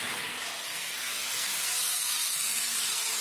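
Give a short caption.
HO scale model train running fast: the diesel locomotive's small electric motor whines steadily while the wheels rattle and hiss over plastic sectional track, getting louder and softer as the train laps past.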